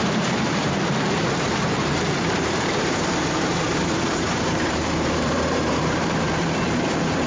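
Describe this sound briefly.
Kubota DC-105X tracked rice combine harvester working as it cuts rice, its engine and threshing machinery running steadily under load.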